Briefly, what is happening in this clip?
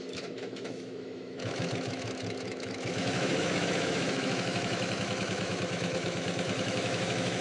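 Sewing machine stitching leather.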